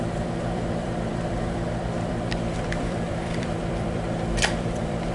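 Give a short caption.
Steady mechanical hum of an appliance running in the room, with a few faint clicks from handling a small lipstick case.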